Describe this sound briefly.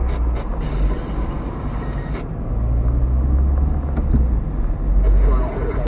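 A car's engine heard from inside the cabin as it pulls away from a standstill and accelerates.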